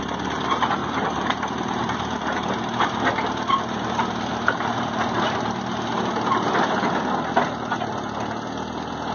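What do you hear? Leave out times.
A vehicle engine idling steadily, with scattered knocks and clatters over it.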